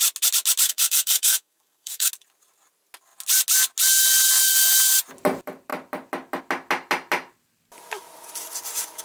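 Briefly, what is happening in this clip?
A rod-building reamer rasping back and forth inside the bore of a carbon rod grip, opening the handle out to fit the blank.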